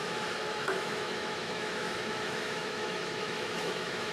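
Electric fans and a solar air heater blowing in a small room: a steady whirring rush with a faint hum in it. A light knock about a second in.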